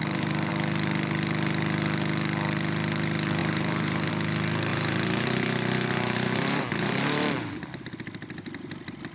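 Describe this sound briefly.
Valach 210 engine of a large-scale CARF Models Fly Baby radio-controlled plane running on the ground with its propeller turning.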